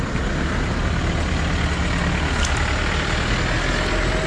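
An engine running steadily with a low rumble, and a single faint click about two and a half seconds in.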